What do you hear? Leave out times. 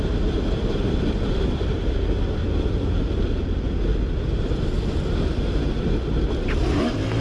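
Motorcycle ridden at speed: engine running under heavy wind rush on the on-board microphone.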